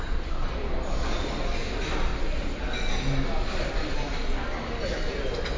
華王飯店, Kaoshiung City - in the Hotel
In the hotel lobby